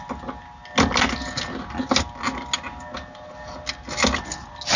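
Keys jangling on a key ring while a key is worked in the glove box lock of a 1998 Jeep Grand Cherokee ZJ. A few separate sharp clicks come from the lock and latch as it is tested.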